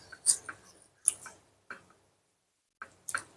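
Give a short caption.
Close-up mouth sounds of someone eating rice and boiled cassava leaves by hand: a string of short, wet chewing and lip-smacking clicks with silent gaps between them.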